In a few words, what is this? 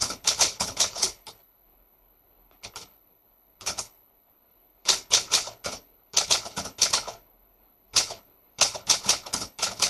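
typewriter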